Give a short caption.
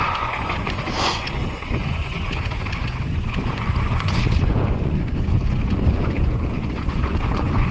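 YT Capra enduro mountain bike descending a rocky gravel trail at speed: wind buffeting the camera microphone over tyres crunching on loose stones and the bike rattling.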